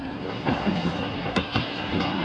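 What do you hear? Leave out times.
Japanese level-crossing warning bell ringing steadily.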